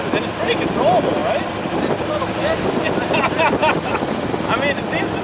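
Driving noise from inside a custom 1968 Dodge Charger cruising on a street, with its engine running under wind noise on the microphone. Indistinct voices talk over it throughout.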